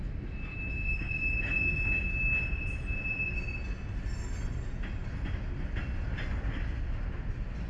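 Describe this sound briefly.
CSX freight train's hopper cars rolling past with a steady low rumble of wheels on rail.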